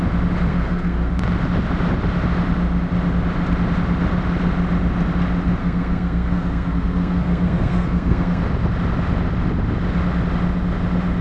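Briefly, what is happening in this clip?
Heavy tow truck's diesel engine running at a steady speed: a constant low drone with an even rushing noise over it.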